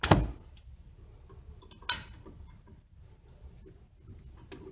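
Pliers working a pad-retaining pin in a Mercedes S550 front brake caliper: a knock about a quarter-second in, a sharp metallic click about two seconds in, then a few faint clicks near the end as the stubborn pin is worked loose.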